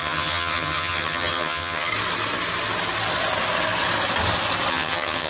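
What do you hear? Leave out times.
Sauce sizzling steadily in a hot wok as fried eggplant pieces are slid in from a plate, over a low steady hum.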